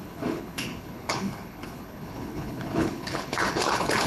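Scattered taps and knocks in a hall, a couple early and then a busier run from about three seconds in.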